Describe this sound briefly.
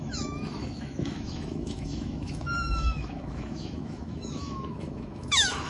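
Kitten meowing over and over: short, thin, high mews that fall in pitch.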